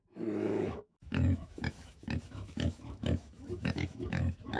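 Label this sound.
animals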